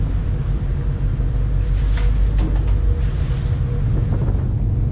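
Steady low rumble of a small cargo ship's machinery, with wind on the microphone. A few short scrapes and a swish of water on the steel deck come about two to three and a half seconds in.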